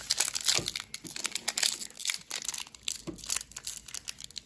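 Foil booster pack wrapper of a Pokémon trading card game pack crinkling and crackling as it is handled, with irregular rapid crackles throughout.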